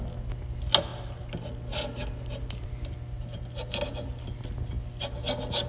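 A 5/8-18 hand tap being turned into a steel part clamped in a vise, cutting a thread: short scraping, grating strokes about once a second, over a steady low hum.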